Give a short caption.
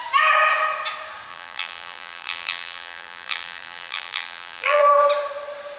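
Rabbit hounds baying on a trail.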